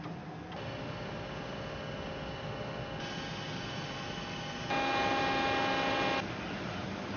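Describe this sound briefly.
Steady low machinery rumble with wind noise aboard a ship.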